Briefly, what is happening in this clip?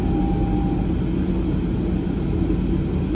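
Passenger train rolling along the track, heard from inside the carriage: a steady rumble with a constant low hum.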